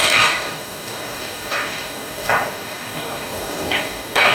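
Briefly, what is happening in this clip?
Clicks and knocks of a spring-loaded carriage bolt with a plastic knob being fitted through a plywood stop block on a steel saw-table frame.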